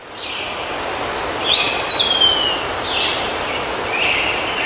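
Outdoor ambience fading in: birds calling over a steady hiss, with several hoarse calls and one clear whistled note about two seconds in that rises and then slides slowly down.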